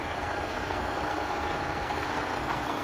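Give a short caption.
Detroit Diesel Series 60 12.7-litre engine of a Kenworth W900L semi truck running at low speed as the truck creeps forward, with a steady whine above the engine note. It grows slightly louder as the truck comes closer.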